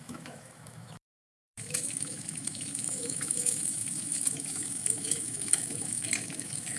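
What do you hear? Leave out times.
Fish pieces shallow-frying in hot oil in a pan, sizzling steadily with fine crackling.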